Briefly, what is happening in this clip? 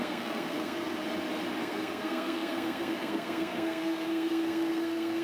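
Passenger train running at speed, heard from inside a coach: a steady rumble of wheels on rail with a humming tone.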